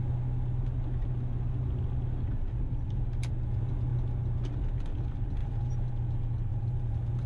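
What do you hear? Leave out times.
Western Star truck's diesel engine running steadily inside the cab while driving, a loud, deep, even drone. A few sharp clicks cut through it.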